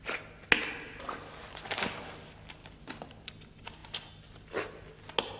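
A person moving about on a hard floor: scattered footsteps and light taps and knocks, with a brief rustle like paper being handled a second or two in.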